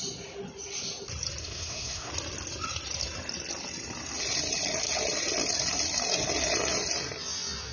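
Water gushing from a top-loading washing machine's inlet jets into the drum and splashing onto the clothes as it fills, heard from inside the drum. The rush swells about a second in and eases back near the end.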